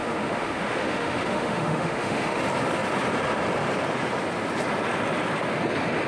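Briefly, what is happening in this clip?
Small sea waves breaking and washing up a sandy beach.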